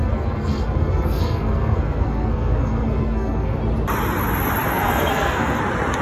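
Steady rumble of a moving train heard from inside the carriage, with a faint low hum held under it. About four seconds in it cuts to a louder, hissier outdoor city noise.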